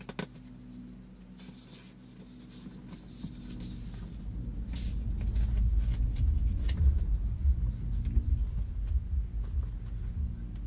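A low vehicle rumble swells from about three seconds in, is loudest in the middle and fades away near the end, over a steady low hum. A sheet of paper rustles briefly a couple of times.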